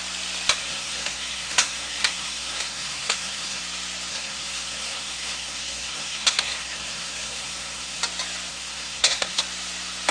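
Garlic, onion and fresh thyme sizzling in olive oil in a stainless steel pot while being stirred, with a steady hiss and a scatter of sharp clicks and scrapes of the utensil against the pot.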